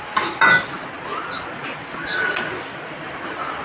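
Handling of a plastic mixing bowl and aluminium cake tins while batter is poured: a single knock about half a second in and a sharp click a couple of seconds later. A few faint, short high bird chirps come and go.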